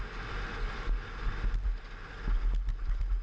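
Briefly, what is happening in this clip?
Enduro dirt bike engine running through rough off-road terrain, heard from a rider-mounted GoPro, with heavy wind rumble on the microphone and scattered knocks from the bike and rider jolting over the ground.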